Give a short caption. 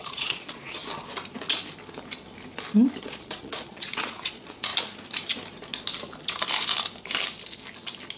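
Crispy deep-fried pork knuckle (crispy pata) crackling and crunching as the skin is torn apart by hand and chewed: a steady run of sharp crackles.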